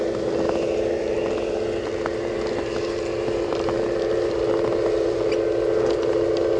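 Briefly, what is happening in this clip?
LGB garden-scale model locomotives running while they push a snow plow through snow: a steady mechanical hum with scattered light clicks and crackles.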